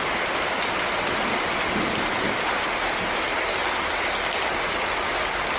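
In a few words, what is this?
rain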